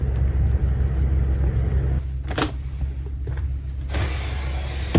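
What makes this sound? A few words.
window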